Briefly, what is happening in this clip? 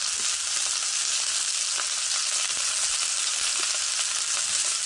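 Meat frying in a pan over a portable gas stove burner, a steady sizzle with a few light clicks.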